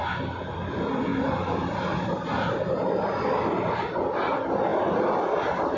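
Stainless-steel subway train accelerating out of an underground station, its steady running rumble and motor whine filling the platform. About halfway through, wheel clacks start coming at intervals as it gathers speed.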